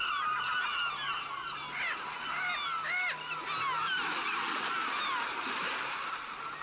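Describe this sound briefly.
A flock of birds calling: many overlapping squawks and chirps, some of them short rising-and-falling calls.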